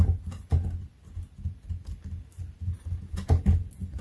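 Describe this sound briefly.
Fingers pressing, squishing and tapping a block of polymer clay against a plastic cutting mat.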